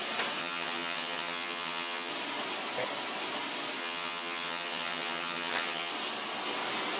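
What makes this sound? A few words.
washing machine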